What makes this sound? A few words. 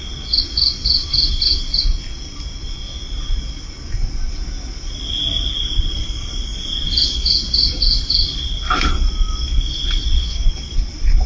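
insect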